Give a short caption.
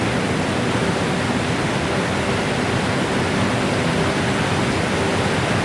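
Water overflowing the Penygarreg Dam and pouring down its stone face as a steady rush.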